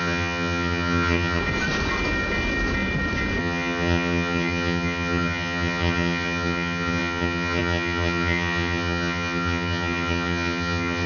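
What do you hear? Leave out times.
Freight cars of a Union Pacific manifest train rolling past steadily, the wheels rumbling and clacking over the rail joints. The grade-crossing bells ring without a break over the train noise, showing the crossing is still active.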